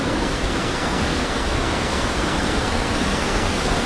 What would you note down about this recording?
Tascam DR05 placed on a bench, upwards towards the tall trees by the lake. Very windy day (dead kitten). At the end you can hear a plane approaching Luton.